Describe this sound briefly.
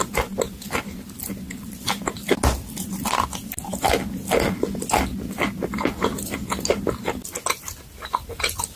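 Close-up bites and crunching chews of dry, brittle chalk chunks: an irregular run of sharp cracks and crunches, with louder snaps where a piece is bitten off.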